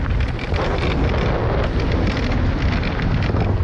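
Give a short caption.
Wind buffeting a helmet-mounted camera's microphone during a mountain-bike descent on a dirt trail, with rumble and frequent rattling clicks from the bike over the rough ground.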